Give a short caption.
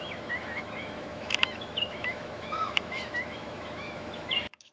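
A flock of black-winged stilts calling, many short sharp notes overlapping into a steady chorus.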